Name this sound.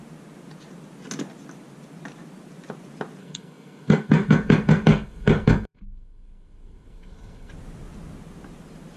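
hammer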